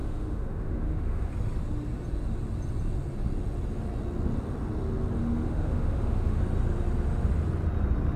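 Road traffic: engines of nearby vehicles running in a steady low rumble, growing slightly louder in the second half.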